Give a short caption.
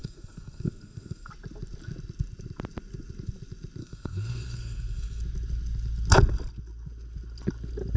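Underwater sound picked up by a diver's camera in its housing: muffled water rushing and gurgling.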